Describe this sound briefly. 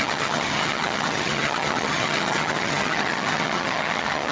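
Irish Rail 22000 Class ICR diesel multiple unit passing through the station at speed.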